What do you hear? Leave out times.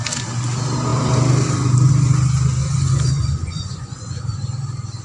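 A motor vehicle engine passing by.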